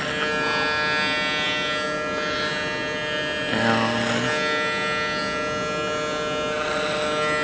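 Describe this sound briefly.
Electric hair clipper humming steadily as it cuts a rough taper up the back of the neck, its adjustable blade lever opened all the way. Short rasps come now and then as the blade bites through hair.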